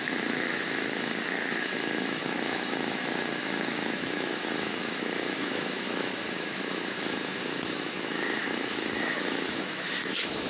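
Cat purring steadily. Two sharp clicks cut in near the end, the second one louder and the loudest thing heard.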